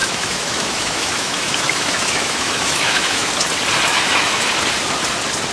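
Rain falling steadily: a dense, even hiss that swells slightly in the middle.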